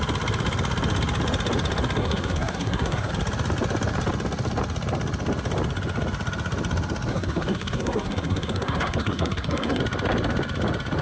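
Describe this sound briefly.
Two-wheel walking tractor's single-cylinder diesel engine chugging steadily under heavy load as it hauls a loaded rice trailer through deep mud.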